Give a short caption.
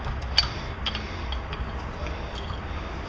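Metal tool being threaded by hand over the coiled oiler worm gear on a Poulan chainsaw crankshaft, giving a few light metallic clicks and ticks.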